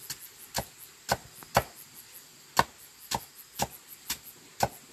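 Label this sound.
knife chopping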